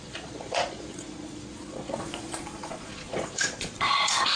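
Sips of Coca-Cola from cans: faint swallowing and small mouth and can clicks, with a sharper click under a second in and a breathy exhale near the end.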